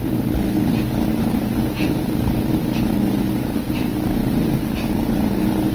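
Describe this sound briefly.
Kittens purring steadily while they groom each other.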